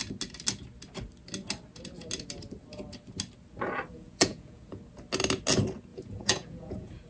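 Irregular light metal clicks and taps as fuel-bowl screws are picked up off a wooden table and threaded by hand into the secondary fuel bowl of a Holley 4150 carburetor.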